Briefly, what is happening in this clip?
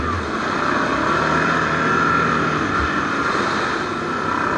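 Can-Am ATV's V-twin engine running under way on a rough dirt trail, its note rising and falling with the throttle. A few short low thumps come through as the machine rides over bumps.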